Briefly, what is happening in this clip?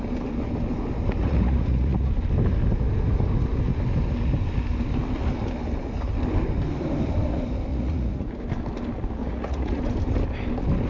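Wind rushing over the microphone of a camera on a mountain biker riding fast down a trail, mixed with the bike's tyres rolling and rattling over the dirt; steady and loud throughout, with a few brief knocks.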